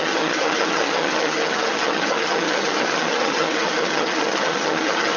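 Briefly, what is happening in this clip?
A 1K62 lathe running steadily, a constant mechanical hum with a few steady tones under a high hiss.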